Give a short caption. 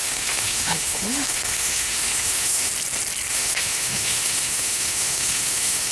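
Wood fire in a fire-pit grill crackling, with scattered sharp pops over a steady hiss, and meat sizzling on the grill grate.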